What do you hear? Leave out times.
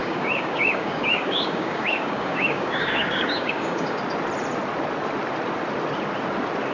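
Songbirds chirping and trilling in three short bursts over the steady rush of a running stream.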